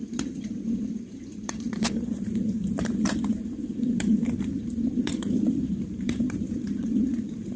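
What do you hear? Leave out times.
Fire crackling, with many sharp pops over a low steady rumble.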